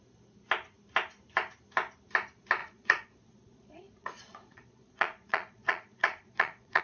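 Kitchen knife slicing a cucumber on a wooden cutting board: a run of about seven even chops, roughly two and a half a second, then a pause, then another run of about seven.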